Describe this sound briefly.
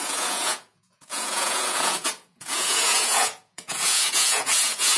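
Hands rubbing and bending sheets of XPS foam board.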